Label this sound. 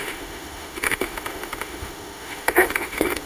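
footsteps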